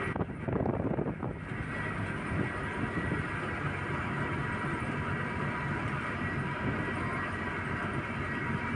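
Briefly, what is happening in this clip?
Steady running noise of a moving vehicle, heard from on board: a continuous hum with wind and travel noise.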